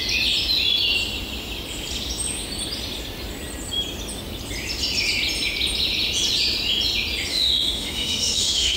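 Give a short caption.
A dense chorus of many small birds chirping and trilling together, over a steady low background rumble.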